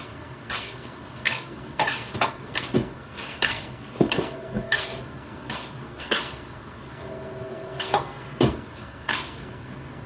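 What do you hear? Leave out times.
Metal ladle scraping and knocking against a wok as salt and spices are stirred and dry-roasted.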